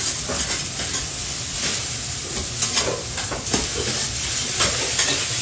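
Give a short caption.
Thin batter crepes for Hiroshima-style okonomiyaki sizzling steadily on a hot steel teppan griddle as shredded cabbage, tempura scraps and bean sprouts are piled on. A few sharp clunks of metal utensils and pots cut in.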